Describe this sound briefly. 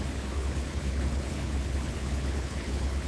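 Steady, unchanging noise with a deep low rumble underneath and an even hiss above it.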